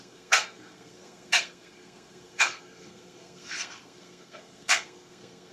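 Clothes dryer running: a steady low hum with a sharp click about once a second.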